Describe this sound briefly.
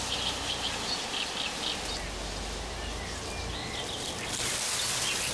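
Outdoor ambience: small birds chirping on and off over a steady low rumble.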